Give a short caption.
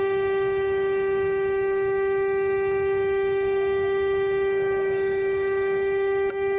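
Pneumatic air scribe running continuously with a loud, steady buzzing whine at one pitch, chipping rock matrix away from a fossil dinosaur tooth.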